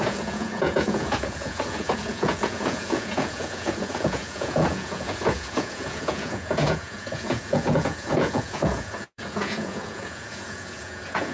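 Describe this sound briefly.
Dishes being washed by hand in a kitchen sink: tap water running while plates and bowls clink and clatter against each other and the sink, with many short knocks scattered throughout.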